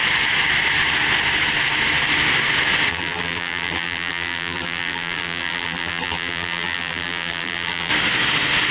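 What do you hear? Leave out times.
Narrow-gauge Mk48 diesel locomotive running steadily as it approaches and passes close by, its low engine drone growing stronger as it nears.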